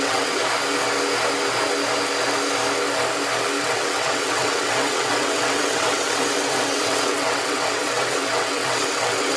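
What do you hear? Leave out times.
Small lathe's motor running steadily with an even hum.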